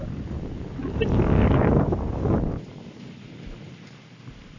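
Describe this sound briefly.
Wind buffeting a phone's microphone.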